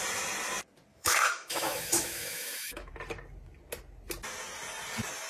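A handheld clothes steamer being handled while its water tank is filled: a loud sharp plastic click with a short rush after it about a second in, then a few softer clicks over a faint hiss.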